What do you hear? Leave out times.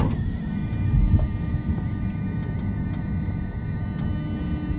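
201 series chopper-controlled electric train running, heard from near its line breaker: a steady rumble with a steady, slightly wavering whistle.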